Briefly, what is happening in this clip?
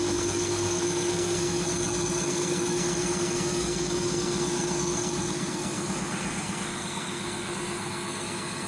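Diesel pump test bench driving a CAT 320D fuel pump at 500 rpm during a pressure test, a steady mechanical running hum with a constant whine.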